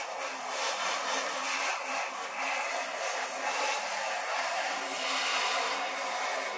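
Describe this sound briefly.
A narrow jet of water from a hose nozzle hisses steadily against a silk-screen mesh, washing the unexposed emulsion out to develop the stencil.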